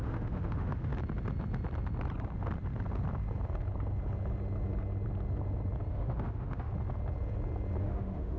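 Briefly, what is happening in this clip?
Wind buffeting the microphone, under the thin whine of a Carbon-Z Cessna 150 radio-controlled model plane's electric motor.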